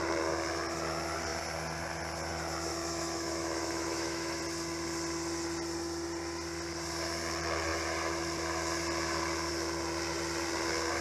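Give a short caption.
Tron 5.5 RC helicopter in flight, its rotor and drivetrain making a steady whine at constant head speed.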